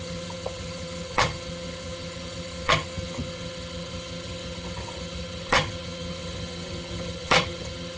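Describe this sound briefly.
A hand gouge chopping down into walnut to cut the recess for a keyhole escutcheon.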